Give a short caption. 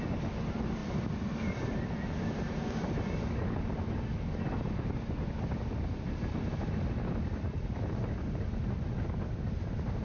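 Loud, steady wind buffeting the microphone over the rush of water along the hull and the drone of a boat's engine, a boat running at speed.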